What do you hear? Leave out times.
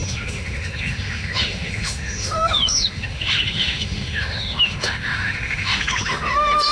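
Small birds chirping and twittering on and off, with short high calls scattered throughout.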